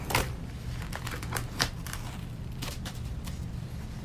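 Glued-on rhinestones and their backing being peeled off skin by hand: crinkling, tearing crackles with scattered sharp clicks. A sharp burst at the very start and another click near two seconds in are the loudest.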